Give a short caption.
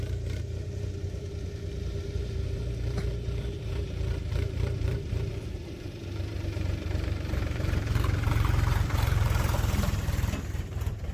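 Tractor diesel engines running as a tractor drives across loose dirt.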